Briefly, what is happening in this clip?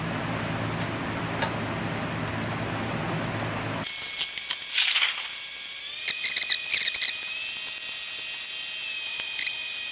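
A steel pot of red swamp crayfish at a rolling boil, bubbling steadily.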